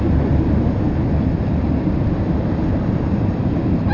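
Steady low rumble of a boat's engine, mixed with wind and water noise. A brief high-pitched chirp sounds near the end.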